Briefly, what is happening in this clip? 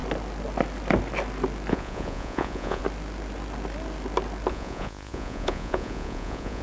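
Footsteps on a gravel road.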